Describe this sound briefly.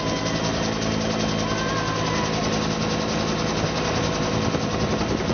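Bell UH-1 Huey helicopter in flight, heard from inside its open-doored cabin: the rotor and turbine engine run loud and steady, with a fine rapid beat from the rotor.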